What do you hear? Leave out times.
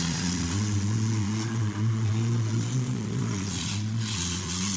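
Several demolition derby cars' engines revving, their pitch rising and falling over one another.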